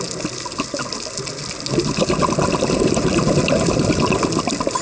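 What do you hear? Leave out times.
Scuba diver breathing through a regulator underwater: a short hiss on each inhale.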